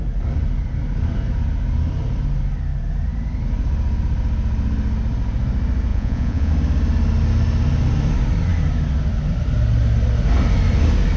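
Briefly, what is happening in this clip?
Touring motorcycle engine running at low speed as the bike rides up close.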